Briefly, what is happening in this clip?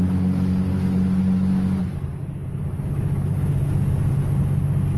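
Dodge Ram's 5.9 L Cummins inline-six diesel heard from inside the cab at road speed, a loud, steady drone.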